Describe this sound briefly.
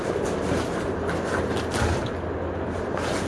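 Clear plastic packaging bag crinkling as it is handled.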